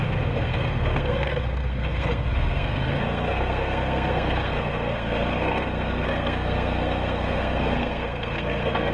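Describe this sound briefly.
ATV (four-wheeler) engine running on the move close by, its pitch rising and falling with the throttle.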